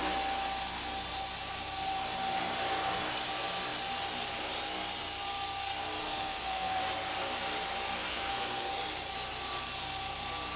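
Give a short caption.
Heli-Max Axe CP collective-pitch RC helicopter hovering: a steady high-pitched electric motor and gear whine with the rotor's hum, its pitch wavering slightly as the throttle is held.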